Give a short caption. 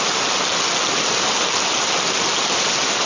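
Steady rain ambience: an even hiss of rain falling, with a few faint ticks.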